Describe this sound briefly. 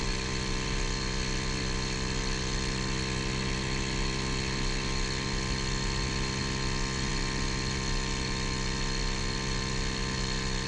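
Single-cylinder 125cc pit bike engine on a Honda ATC70 mini three-wheeler running steadily at cruising speed, its pitch held even with no revving or gear changes.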